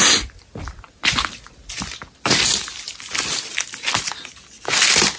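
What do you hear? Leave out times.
Footsteps crunching and crackling over dry debris, in an uneven, irregular stride.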